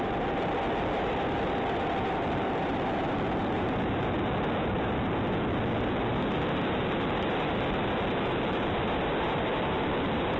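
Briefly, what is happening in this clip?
Aircraft in flight heard through its onboard camera: a loud, steady rush of wind and propeller noise, with a faint motor tone drifting slightly up and down in pitch.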